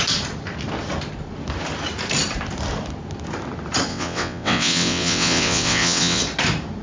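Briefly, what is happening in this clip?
Dog digging through a plastic bin full of LEGO bricks with its paw and snout to get at a buried bone.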